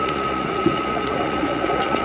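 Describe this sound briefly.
Underwater sound of a scuba diver's breathing through a regulator.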